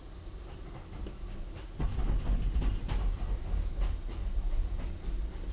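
Moving train: a steady low rumble of the wheels and carriage, with faint clicks of the wheels over the rails. It gets louder about two seconds in.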